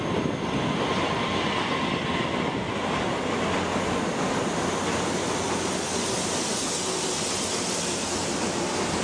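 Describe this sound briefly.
Korail O-Train electric multiple unit pulling out of the station and running past.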